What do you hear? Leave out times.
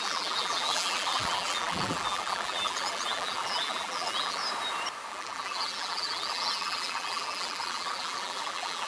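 Songbirds chirping and singing over a steady outdoor background hiss.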